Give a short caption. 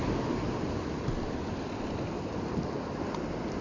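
Steady wind noise on the microphone, mixed with the wash of the sea against the small boat.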